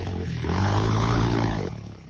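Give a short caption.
Honda XR100 dirt bike's small single-cylinder four-stroke engine pulling through the gears, its pitch climbing and dropping back at each shift.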